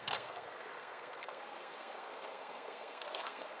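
Steady rush of river current flowing around a wading angler, with one short sharp noise just after the start.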